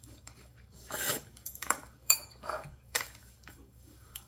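Training chopsticks and a spoon clinking and scraping against bowls as a child eats: a few scattered light clinks, with one brighter, slightly ringing clink a little over two seconds in, over a faint steady low hum.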